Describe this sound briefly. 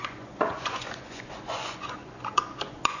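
Hard plastic clicks and knocks as a Eufy D605 pet camera is tipped over and handled and a power plug is pushed into the socket on its base. There are a few sharp clicks.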